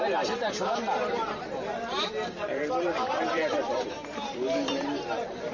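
People chattering and talking in the background, with a few sharp clicks and knocks about half a second in and again near the end.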